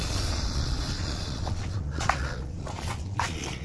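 Footsteps on concrete with a few faint clicks, over a steady low hum.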